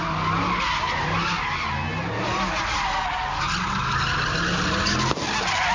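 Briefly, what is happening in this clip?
Car doing a burnout, its tyres squealing continuously on the asphalt while the engine revs up and down over and over.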